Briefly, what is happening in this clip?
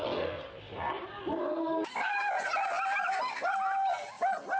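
A small dog barking and yelping in alarm.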